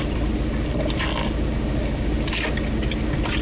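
Car engine idling, heard inside the cabin as a steady low hum, with a few faint swallowing sounds as water is drunk from a bottle.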